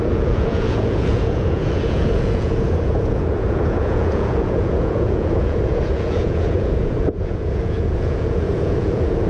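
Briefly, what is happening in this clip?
Steady wind rush on the microphone of a bicycle-mounted camera while riding, over a low road rumble and the noise of city traffic.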